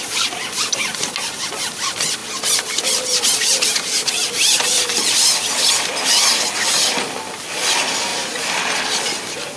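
A long carbon fishing pole being pulled back by hand, the pole sliding and rubbing with a run of irregular rasping squeaks and a sharp click about a second in.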